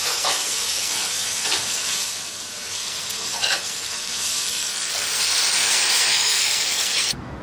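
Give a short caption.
Food sizzling and hissing in a wok as a chef stir-fries it, with sharp clicks and clanks of metal on the wok throughout.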